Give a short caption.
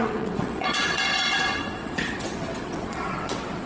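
A stainless-steel bowl and wire grill rack clinking as marinated chicken pieces are lifted out and laid on the rack.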